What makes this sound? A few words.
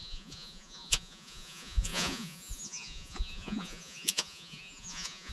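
outdoor ambience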